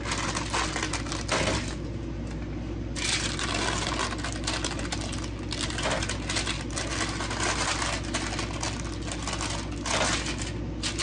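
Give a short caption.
Gloved hands folding and pressing parchment paper around a soft slab of melted HDPE plastic: scattered paper crinkles and light clicks.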